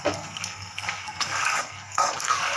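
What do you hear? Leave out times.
Metal spoon stirring thick chicken gravy in a metal pan: wet sloshing with irregular scrapes and clinks of the spoon against the pan, over a low steady hum.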